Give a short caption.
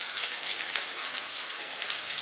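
Steady soft rain: an even hiss with scattered single drops ticking sharply close by.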